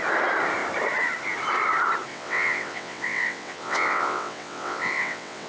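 Gulls calling over a flooded meadow: a string of short, arched, mewing calls, about two a second, from several birds.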